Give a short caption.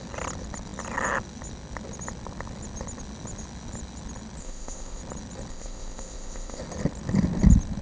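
Inside a great tit nest box: many faint, high peeps from the nestlings over a steady hiss.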